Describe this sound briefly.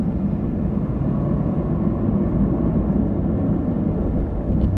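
Vehicle horns honking in city street traffic.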